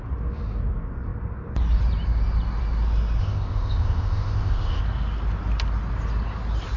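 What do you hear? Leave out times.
Outdoor lakeside ambience.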